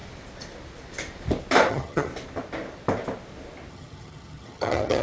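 Knocks and clatter of a Mr. Heater ventless blue-flame gas heater's cabinet being handled and hung on its wall mount: a few separate knocks, then a busier clatter near the end.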